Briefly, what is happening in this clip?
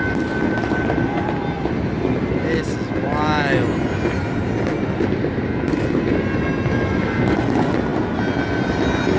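New Year's fireworks and firecrackers going off all over a city: a dense, nonstop crackle of many bangs near and far.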